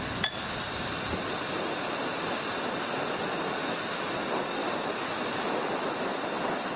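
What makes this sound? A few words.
steam locomotive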